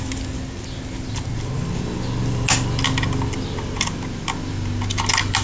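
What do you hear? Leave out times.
Plastic clicks from handling a Sony ICF-306 portable radio and opening its battery compartment cover.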